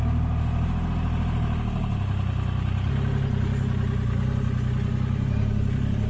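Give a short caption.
Tractor engine running steadily, with its speed and load shifting a few times.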